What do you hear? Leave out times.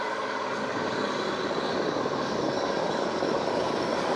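Turbocharged Detroit Diesel 6-71 inline-six two-stroke diesel of a 1963 GMC Crackerbox cabover tractor pulling away under load, revving up and dropping back several times, with a high turbo whine rising and falling along with the engine.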